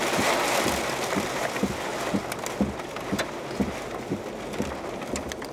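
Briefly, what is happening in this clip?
Heavy rain and wind rushing, with many sharp ticks of drops striking the chase vehicle, swelling and easing in strength.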